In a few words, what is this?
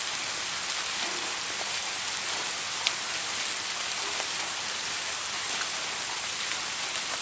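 rain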